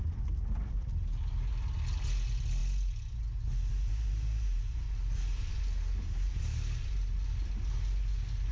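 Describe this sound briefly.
The 1965 Alfa Romeo Giulia Spider Veloce's 1600 twin-cam four-cylinder engine is driving on the road, with the open car's heavy low rumble underneath.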